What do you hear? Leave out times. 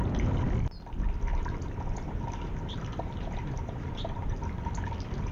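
Water trickling and dripping from bowl to bowl down a small tiered cascade garden fountain, steady throughout, with a faint steady high tone and a few small clicks.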